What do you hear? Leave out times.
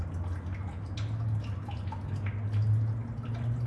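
Water dripping inside a storm drain below a cast iron grate: many irregular small drops.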